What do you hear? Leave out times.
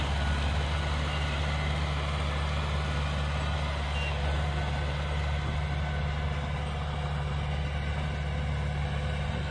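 Heavy diesel engine of earth-moving machinery running steadily, a continuous low hum.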